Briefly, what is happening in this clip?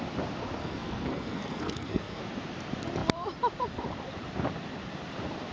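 Steady wash of surf and wind on an open beach.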